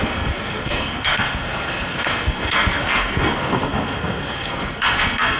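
Chalk on a blackboard: faint, scattered ticks and short scratches as it writes, with sharper clicks about a second in, around the middle and near the end.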